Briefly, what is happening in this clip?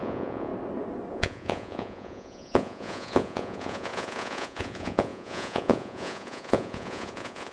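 Aerial fireworks launching and bursting.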